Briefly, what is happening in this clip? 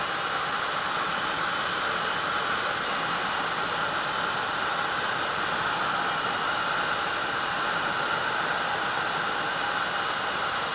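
Marquart Charger biplane heard from its open cockpit on the landing approach.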